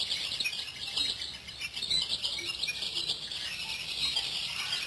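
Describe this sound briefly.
Songbirds chirping and singing, a dense run of high-pitched calls with only brief pauses.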